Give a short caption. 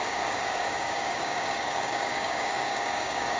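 Handheld hair dryer blowing steadily: a constant rush of air with a faint steady whine, never changing speed.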